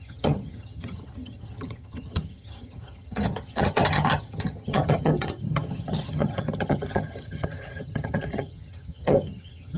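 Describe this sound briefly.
Hand-handling noises on a tractor: clicks, knocks and scrapes as the plastic diesel-tank cap is opened and a plastic fuel jug is uncapped.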